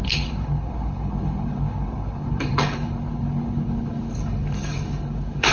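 Scissors snipping through a yarn tail: one sharp snip just after the start, followed by softer clicks and rustling from handling the scissors and the crocheted fabric.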